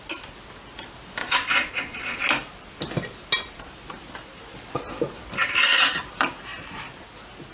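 Small metal hand tools, a hemostat clamp and a soldering iron, handled on a glass sheet while desoldering capacitors from a circuit board: scattered metallic clicks, clinks and scrapes, the loudest cluster about six seconds in.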